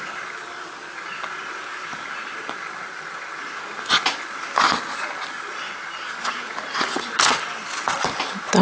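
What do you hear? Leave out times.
Embroidery needle and thread working through plastic canvas as backstitches are sewn: a few sharp, irregular clicks over a faint steady hiss.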